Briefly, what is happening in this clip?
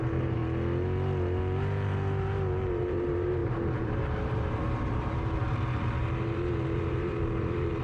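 Race jet boat's engine running hard at speed, heard from on board over the rush of wind and water.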